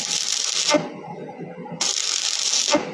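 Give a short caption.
Stick welding arc on a steel pipe joint, struck and broken over and over in the intermittent spot-welding technique.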